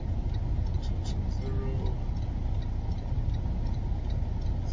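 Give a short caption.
Semi truck's diesel engine running with a steady low rumble, heard from inside the cab while the driver maneuvers to put the trailer in.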